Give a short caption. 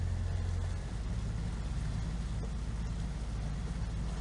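A Kent 28 Launch motorboat's engine running steadily at low speed, heard from on board.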